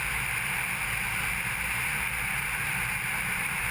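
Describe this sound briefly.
Maule M4 floatplane's piston engine and propeller running, with air rushing over the wing-tip camera during the low approach over water.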